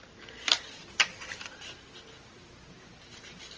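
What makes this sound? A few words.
sticker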